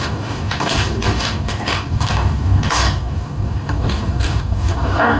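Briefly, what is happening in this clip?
Scattered metallic clinks and knocks of hand tools and parts on an engine block during teardown, irregular and a few loud, over a steady low hum.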